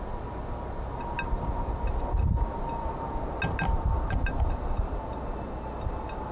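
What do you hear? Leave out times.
Blue jay's bill pecking against a glass seed dish: small ringing glassy clinks in quick clusters of two or three, several times over.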